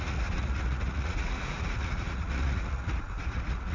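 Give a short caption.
Wind buffeting the camera microphone over a steady low rumble, typical of riding on an open moving vehicle.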